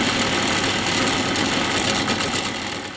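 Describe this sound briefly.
Drill press spinning a buffing wheel while an 80CrV2 carbon-steel knife blade is polished against it toward a mirror finish.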